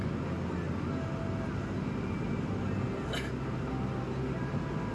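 Steady road and engine rumble heard from inside a moving car's cabin, with a brief sharp click about three and a half seconds in.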